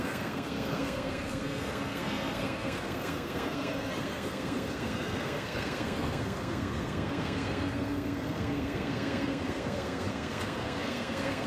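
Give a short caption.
Freight train cars rolling past close by: a steady rumble of steel wheels on rail, with clicking of wheels over the rail joints.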